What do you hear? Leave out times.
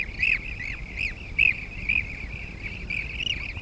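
Blue-cheeked bee-eaters calling, many short overlapping call notes in a steady stream with a few louder ones standing out.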